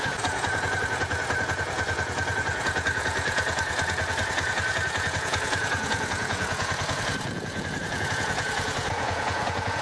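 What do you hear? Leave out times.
Suzuki GN250's air-cooled single-cylinder four-stroke engine idling steadily.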